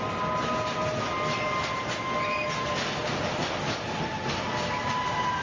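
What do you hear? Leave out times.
Intermodal freight train of pocket wagons carrying semi-trailers rolling past, its wheels clattering steadily over the rail joints. Wavering high wheel squeals come and go over the run, most of them in the first two-thirds.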